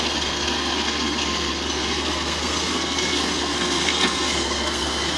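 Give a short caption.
Hitachi wheeled excavator's diesel engine running steadily while it loads soil.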